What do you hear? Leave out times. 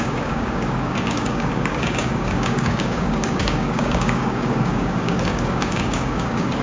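Typing on a computer keyboard: irregular runs of keystroke clicks with short pauses, over a steady low hum.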